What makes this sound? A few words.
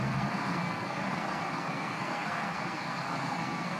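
fire engine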